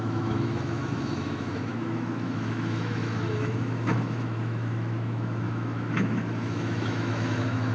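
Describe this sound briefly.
Komatsu PC75UU mini excavator's diesel engine running steadily while it works, with a few short knocks from the machine.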